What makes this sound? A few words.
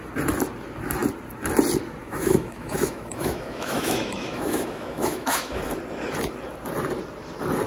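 fleshing knife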